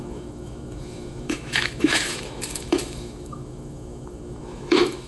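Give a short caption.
Loose granular black tea being spooned into a stainless steel espresso portafilter basket.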